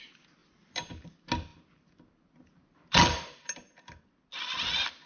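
Cordless driver with a 10 mm socket running in two short bursts, about half a second each, backing a bolt out of a small diesel engine's aluminium case. A couple of light metal clicks come before them.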